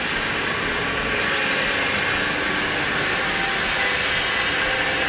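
Steady machine noise: a constant hiss with a faint hum, as from an engine or motor running without change.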